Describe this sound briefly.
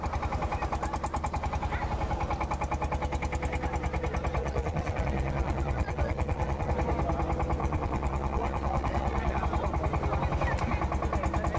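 Fishing boat's engine idling: a fast, even chugging with a steady hum over it.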